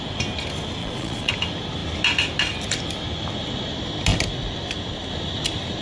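Metal tongs clinking against a stainless steel pot several times, in short sharp knocks, over a steady hiss.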